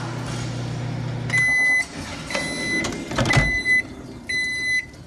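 Microwave oven running with a steady low hum that stops about one and a half seconds in as the timer runs out, then five end-of-cycle beeps about a second apart. Near the middle of the beeps comes a sharp click of the door being opened.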